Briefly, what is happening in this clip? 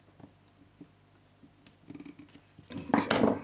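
Small metallic clicks and handling noises from a motorcycle brake lever and master cylinder assembly being worked on by hand with a tool.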